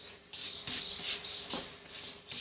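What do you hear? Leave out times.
Hands kneading a soft kefir dough on a floured table.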